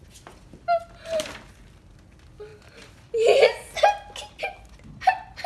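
A young girl giggling and crying with excitement in short, separate bursts, with quiet gaps between them.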